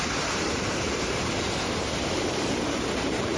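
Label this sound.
ocean waves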